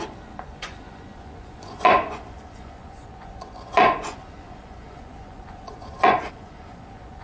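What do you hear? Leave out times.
Kitchen knife chopping on a wooden cutting board.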